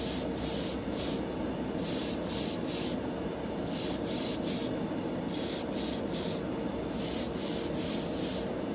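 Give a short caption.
Airbrush spraying paint onto die-cast toy wheel hubs in repeated short bursts of hiss, over the steady running of a spray booth fan.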